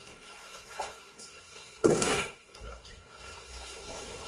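Water running and splashing in a stainless-steel kitchen sink as hands wash leafy greens in a basin. About two seconds in, one loud metallic clatter as a steel colander is set into the sink.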